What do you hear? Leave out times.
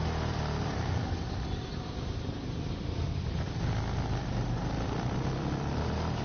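Motorcycle engine running on the move, with the rush of road noise.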